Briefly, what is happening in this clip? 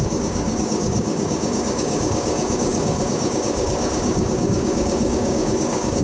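JR West 105 series electric train standing at a station, its underfloor equipment running with a steady hum and a fast rhythmic pulsing.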